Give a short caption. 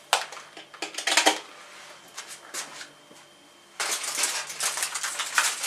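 Crumpled aluminium foil crinkling and rustling as it is handled, with scattered sharp clicks.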